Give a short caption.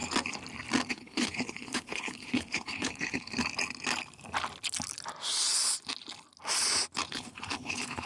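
Close-miked eating sounds: jjapagetti noodles slurped, and pickled yellow radish (danmuji) crunched and chewed.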